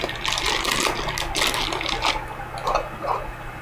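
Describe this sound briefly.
Small objects being handled: irregular light clicks and rustles.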